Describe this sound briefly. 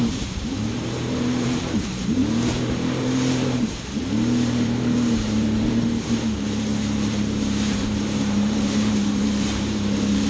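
Jet ski engine running at speed over a rush of wind and water.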